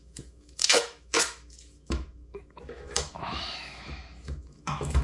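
Adhesive tape being pulled off its roll and cut with scissors: a series of sharp rips and clicks, a longer rasping pull a little past the middle, and more clicks near the end.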